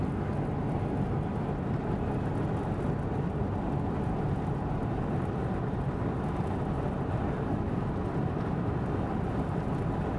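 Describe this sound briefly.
Steady low rushing noise inside a car cabin, even throughout.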